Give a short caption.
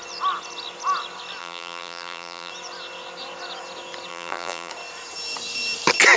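Radio-controlled helicopter hovering low, its rotor and motor giving a faint steady hum, while small birds chirp over it.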